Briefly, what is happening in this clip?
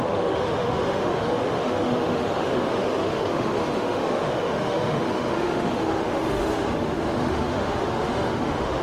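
Coaches of the arriving Duronto Express rolling slowly past, a steady rumble of wheels on rail, over the steady low hum of a diesel locomotive.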